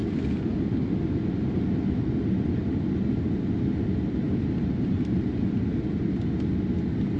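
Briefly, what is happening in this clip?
Boeing 787-9 cabin noise during takeoff and climb-out: the steady low rumble of jet engines and airflow.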